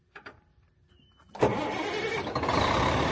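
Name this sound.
diesel truck engine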